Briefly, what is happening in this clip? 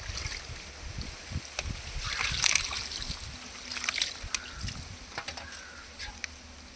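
Water poured from an aluminium pot splashing over a duck carcass on a stone slab as it is rinsed and rubbed by hand.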